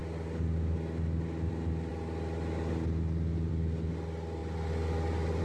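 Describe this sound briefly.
Small private plane's engine and propeller droning steadily, heard from inside the cabin. It is a loud, even hum of several steady tones.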